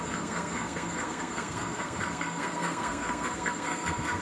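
Steady background noise: an even hiss with a faint high-pitched hum and a fast, even, faint ticking.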